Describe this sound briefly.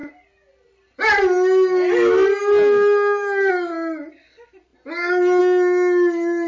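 Dogs howling together: an Alaskan malamute and huskies, in five long howls separated by short pauses.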